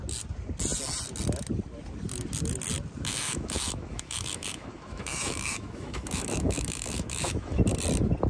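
A fishing reel being cranked in irregular bursts as an angler reels a hooked salmon toward the boat, with the reel's ratcheting clatter.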